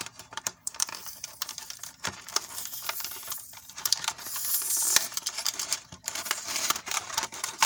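Fingers handling a Littlest Pet Shop toy pet can: rapid, irregular clicks and taps against the can and its lid as it is turned over, with a brief rustle about five seconds in.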